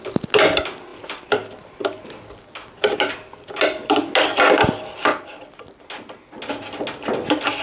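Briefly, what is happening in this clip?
Long screwdriver prising a washing machine's drum pulley off its shaft: irregular clicks, knocks and scrapes of the blade against the pulley and drum, the pulley stuck fast and very sticky to get off.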